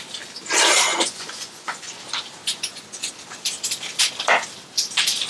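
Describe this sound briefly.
Kitchen knife cutting fennel on a wooden chopping board.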